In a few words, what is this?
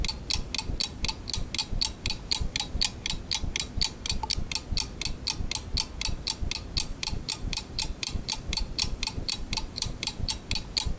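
clock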